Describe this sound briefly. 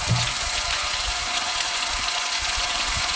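Water running steadily from a drinking-water fountain into a jerry can, a constant rush with a faint steady ring in it.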